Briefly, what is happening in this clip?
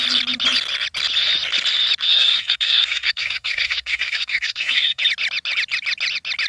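Kingfisher nestlings begging for food.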